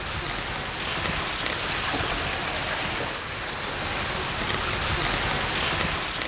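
Shallow runoff water flowing over the concrete floor of a storm-drain tunnel, a steady, even hiss.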